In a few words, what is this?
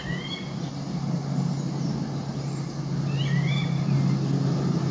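bird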